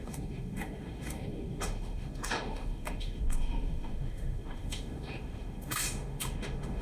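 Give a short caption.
Close-miked chewing of a cheeseburger, with wet mouth sounds and scattered sharp lip smacks.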